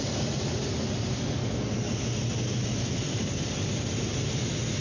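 Blue Pullman train, a repainted High Speed Train set with diesel power cars, rolling slowly into the platform as it arrives. A steady low hum with a hiss over it, and no distinct clanks.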